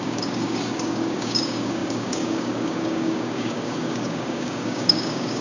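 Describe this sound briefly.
A puppy pawing and mouthing at a cockroach on a tile floor.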